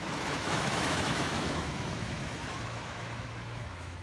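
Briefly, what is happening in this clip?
Thunder Run, a Dinn Corporation wooden roller coaster: its train rumbles along the wooden track and structure.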